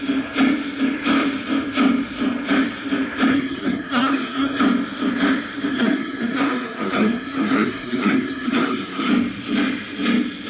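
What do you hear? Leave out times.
Lionel Legacy O-gauge Union Pacific Big Boy model steam locomotive running.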